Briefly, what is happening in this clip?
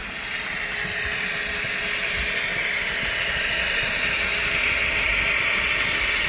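An H0-scale model of an ÖBB class 2068 diesel locomotive, hauling hopper wagons along the layout track, with a steady mechanical rattle of motor, gears and wheels on rail.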